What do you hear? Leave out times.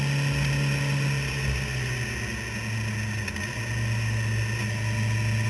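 Motorcycle engine running steadily under way at road speed, with steady wind noise on the mounted camera.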